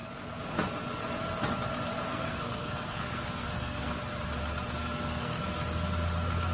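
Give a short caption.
Pressure washer running, its pump whining steadily under a constant hiss of water spray as it rinses soap foam off an engine bay. The whine shifts in pitch at a few sharp clicks, the trigger being squeezed or released.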